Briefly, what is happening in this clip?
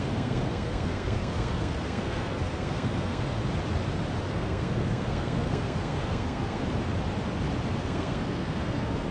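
Waterfall in a mountain stream running high after typhoon rain: a loud, steady rush of falling white water at close range.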